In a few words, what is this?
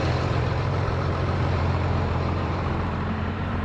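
tractor engine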